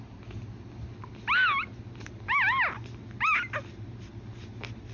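Newborn boxer puppy whimpering three times while nursing: short, high-pitched squeaky cries that waver up and down in pitch, about a second apart.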